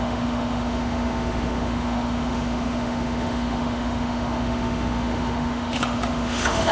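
Steady background hum, then a brief burst of clicks and rustling near the end as the camera is handled.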